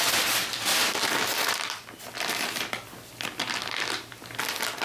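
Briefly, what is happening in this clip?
Plastic shopping bag and clear plastic packaging crinkling and rustling as they are handled and opened by hand.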